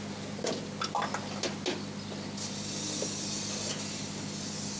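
A few sharp clicks, then from about two and a half seconds in a steady hiss of an aerosol spray, lubricating the rubber ring seals of the PVC sewer pipe joint.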